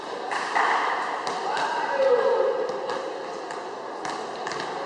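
Basketballs bouncing and thudding on the court, an uneven series of knocks, over a background of players' voices and chatter that peaks about two seconds in.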